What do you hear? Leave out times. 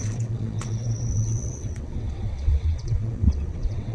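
Outdoor ambience.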